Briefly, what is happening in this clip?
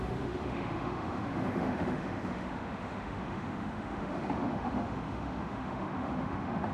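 Street traffic.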